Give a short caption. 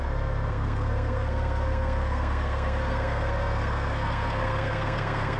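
Peterbilt day cab truck tractor's diesel engine idling steadily.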